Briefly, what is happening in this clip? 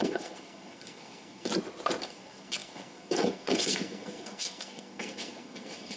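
Flat plastic soccer ball being kicked with bare feet and dropping onto a tiled floor: irregular dull slaps and bounces in short clusters of one to three touches, with pauses between attempts. A faint steady tone runs underneath.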